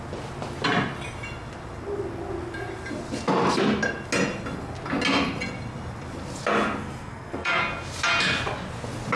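A quarter-inch steel backing plate clanking and knocking against the steel frame tube as it is worked into place: about nine sharp metallic knocks at uneven intervals, each ringing briefly, the loudest a cluster around three and a half seconds in.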